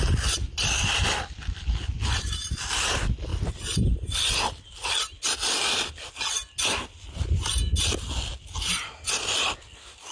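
Hand trowel scraping and digging into dry, gravelly sandy soil in a string of irregular strokes, loosening the soil around a grass tuft to dig it out with its roots.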